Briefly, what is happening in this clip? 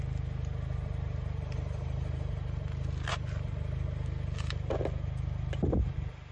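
Car engine idling steadily, with scattered sharp clicks and pops over it.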